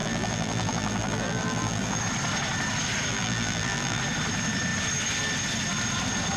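Airbus A400M Atlas's four turboprop engines running loud and steady during its landing: a deep propeller drone with a steady high turbine whine over it.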